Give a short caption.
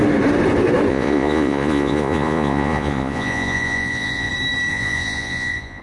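Two-section 2TE10MK diesel locomotive running light, passing close by at speed.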